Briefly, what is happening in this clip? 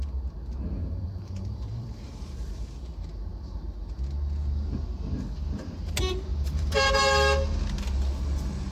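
Steady low rumble of a car's engine and road noise heard from inside the cabin in slow traffic.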